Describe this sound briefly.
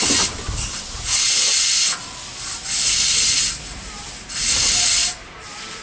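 Tokyu 5050 series 4000-number electric train's IGBT-VVVF inverter.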